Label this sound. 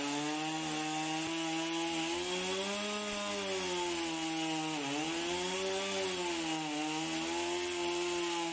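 chainsaw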